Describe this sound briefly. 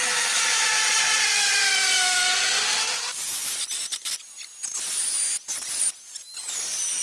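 Handheld rotary tool with a cutting bit whining at high speed as it cuts a circular hole through a wooden plank ceiling.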